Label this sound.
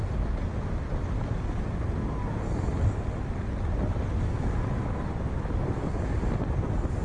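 wind noise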